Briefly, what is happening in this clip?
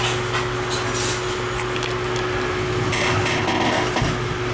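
Goats feeding on hay: soft rustling and scattered crunching clicks.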